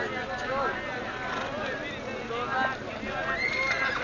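Many voices of a seated crowd talking at once, with the hoofbeats of a horse stepping and prancing on dry dirt close by.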